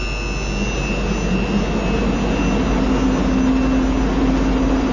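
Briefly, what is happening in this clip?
ScotRail electric multiple-unit train departing the station and passing close by. Its motors whine in steady high tones over the rumble of the wheels on the rails; the sound builds as the carriages go past.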